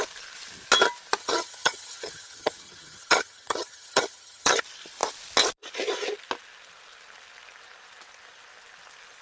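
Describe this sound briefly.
A metal spatula clanks and scrapes against a steel wok over and over while chopped garlic and chillies sizzle in hot oil.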